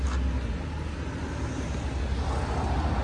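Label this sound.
vehicle engine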